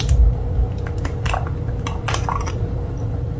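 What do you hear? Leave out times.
Clear slime being squeezed and mixed by hand, giving an irregular string of sharp clicks and pops.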